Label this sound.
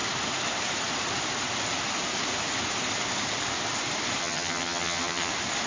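waterfall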